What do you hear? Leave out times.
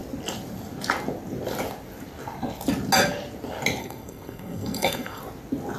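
Metal forks clinking and scraping on a plate of food: scattered light clicks.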